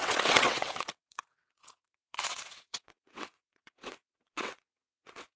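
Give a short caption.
Close-up of a person eating crisp biscuits.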